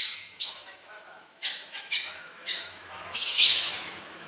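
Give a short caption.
Caged siri-siri besar songbird singing energetically.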